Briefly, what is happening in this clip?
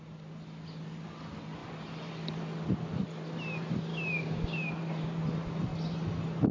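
Steady low drone of a diesel train engine, growing gradually louder, with wind on the microphone.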